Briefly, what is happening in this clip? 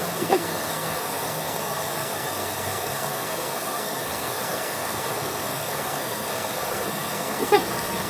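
A steady fan-like whoosh with a faint low hum runs throughout.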